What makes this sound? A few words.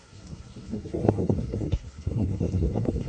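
wind and water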